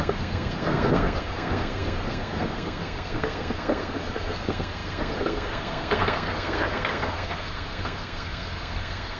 虷仔崙橋, Jinlun, Taimali Township - On the river bank
On the river bank, Stream sound, Bird call, Factory construction sound behind
Binaural recordings, Sony PCM D100+ Soundman OKM II